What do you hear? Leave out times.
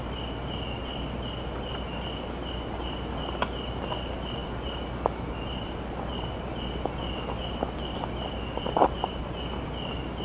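Night insects calling in a forest.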